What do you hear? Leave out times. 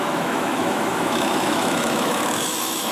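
Gas torch flame hissing on the cast iron body of a jack, heating the weld area.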